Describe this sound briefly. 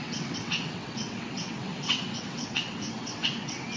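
A squirrel calling.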